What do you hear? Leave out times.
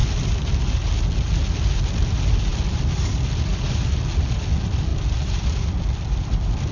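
Steady low rumble of road and wind noise inside a car cabin at highway speed, with rain on the windshield and roof adding a fine patter over it.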